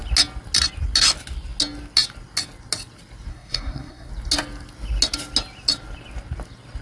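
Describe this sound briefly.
Udon soup simmering in a stainless steel pot on a portable gas stove.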